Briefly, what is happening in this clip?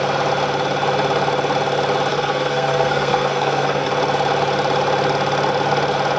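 Vertical milling machine spindle starting up and running steadily with a bevel cutter, cutting a bevel along the edge of a brass plate.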